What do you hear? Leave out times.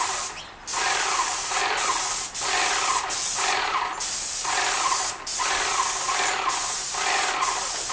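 Airless paint sprayer spraying paint onto deck boards.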